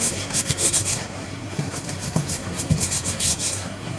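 Plastic dough scraper cutting through soft bread dough and scraping the stone countertop: faint, soft scratchy strokes, a run of them at the start and more a couple of seconds later.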